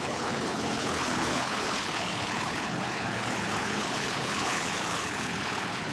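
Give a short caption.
A pack of Thunderstox stock cars racing, their engines running hard at speed.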